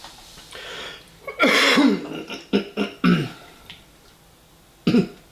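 A man coughing and clearing his throat: one loud cough about a second in, a few shorter coughs just after it, and one more near the end.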